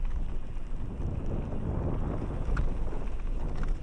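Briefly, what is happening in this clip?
Mountain bike descending a rough dirt trail: steady wind buffeting on the camera microphone over the rolling tyres.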